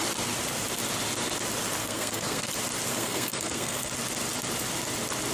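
Heavy snowfall: a steady, faint hiss, with scattered light ticks of snow striking nearby surfaces.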